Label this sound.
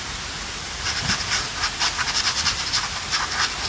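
paintbrush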